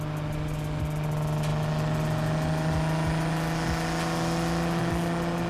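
Nissan R35 GT-R's twin-turbo VR38DETT V6 running through a full-titanium Tomei Expreme Ti exhaust as the car drives along, a loud, steady drone whose pitch creeps slightly upward and then holds.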